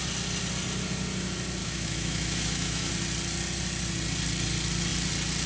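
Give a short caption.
MTD snowblower's Tecumseh engine running steadily under load while clearing heavy wet snow.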